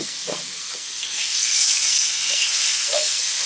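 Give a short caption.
Sliced carrots glazing in honey, sizzling in a frying pan as it is tossed over the flame, with scattered light knocks and clinks.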